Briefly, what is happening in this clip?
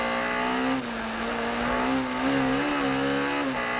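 BMW M3 E30 rally car's four-cylinder engine heard from inside the cabin, running hard at high revs with quick gear changes.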